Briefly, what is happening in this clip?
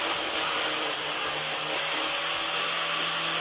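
Handheld plasma cutter hissing steadily as it cuts a circle out of steel plate.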